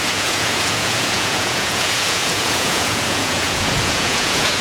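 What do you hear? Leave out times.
Heavy downpour of a severe thunderstorm: dense rain pouring down in a steady, loud hiss.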